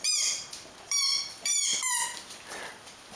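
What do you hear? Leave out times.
Squeaky toy ball squeezed in a Great Swiss Mountain Dog's jaws.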